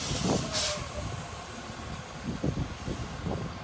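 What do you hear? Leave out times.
McNeilus front-loader garbage truck's diesel engine running.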